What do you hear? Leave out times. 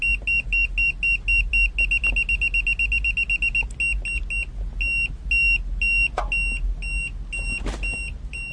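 BSIDE X1 multimeter's non-contact voltage detector, in sensitive mode, beeping to signal that it senses AC voltage. Short high-pitched beeps come in uneven groups.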